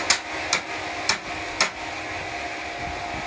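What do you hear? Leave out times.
A hammer striking about nine sharp blows in an irregular run over the steady hum of running sawmill machinery.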